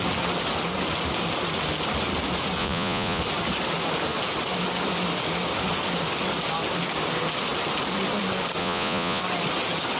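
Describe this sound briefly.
Steady rain falling, an even hiss of drops.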